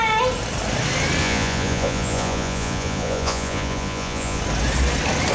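Plastic wheels of a toy tractor rolling on a tiled floor, a low rumble, after a child's short high-pitched call at the start.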